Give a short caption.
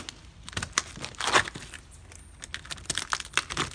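Taped cardboard and plastic-film packaging being cut and torn open by hand: a long run of irregular ripping and crackling sounds.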